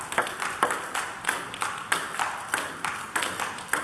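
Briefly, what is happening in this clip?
Table tennis ball hit back and forth between paddles and bouncing on the table in a long rally.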